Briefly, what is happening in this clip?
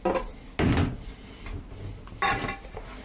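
A whisk clinking, tapping and scraping against a stainless steel mixing bowl as whipped cream is stirred into the condensed-milk mixture, in irregular short knocks.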